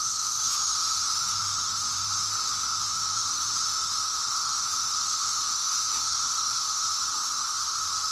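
Cicadas buzzing in a steady, unbroken chorus.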